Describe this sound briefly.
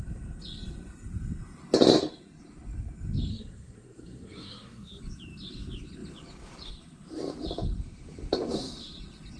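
Gas wok burner running with a steady low roar under an empty wok, with birds chirping throughout.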